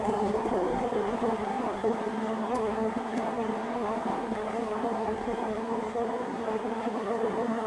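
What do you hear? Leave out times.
Honey bee swarm buzzing at close range: a dense, steady hum of many wingbeats that wavers slightly in pitch, as the swarm clusters on and moves into a hive box.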